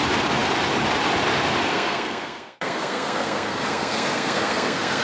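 Sea surf with wind on the microphone: a rush of waves fades out about two and a half seconds in, then after a sudden cut a steadier wash of surf and wind carries on.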